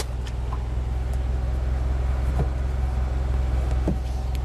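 Suzuki off-road 4x4's engine idling steadily with a low, even rumble, with a few light clicks and knocks over it.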